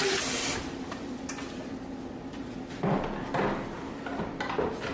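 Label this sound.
water tap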